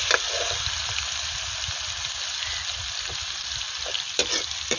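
Onions frying in hot ghee in a metal kadhai, a steady sizzle, with a metal spoon scraping and ticking against the pan a few times as it stirs.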